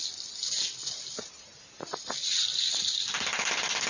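Rustling and crackling of artificial Christmas tree branches being handled while a bauble is hung, with a few light clicks and a denser scratchy rustle near the end.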